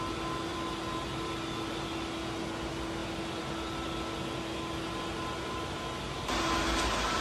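Steady mechanical hum with a held low tone and a fainter higher one, the room tone of a workshop; about six seconds in it steps up louder and fuller.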